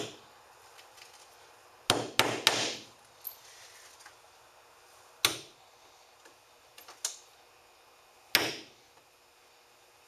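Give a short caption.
Hammer driving nails through a beaver hide into a wooden board: single taps and short runs of several quick blows, with pauses between nails.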